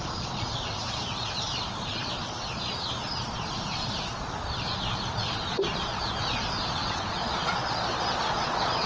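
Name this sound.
chicken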